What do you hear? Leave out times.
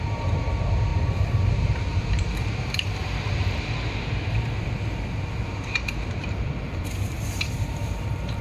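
Metal clinks and taps from hand tools and hardware as an Allen key works the pivot bolt of an electric scooter's folding mechanism. About a dozen irregular sharp clicks sound over a steady low hum.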